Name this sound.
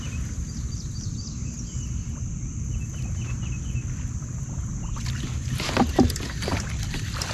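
fish splashing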